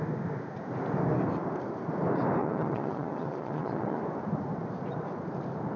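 Cumbre Vieja volcano erupting: a continuous low rumble that swells and eases in waves, loudest about one and a half to two and a half seconds in.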